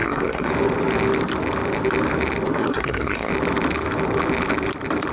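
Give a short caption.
Bicycle tyres rolling over a dirt and gravel road: a steady crunching noise with a low hum underneath and frequent sharp clicks.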